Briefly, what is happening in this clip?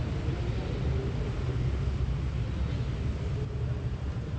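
Honda Click 125i scooter on the move.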